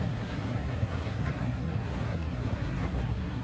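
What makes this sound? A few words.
freight train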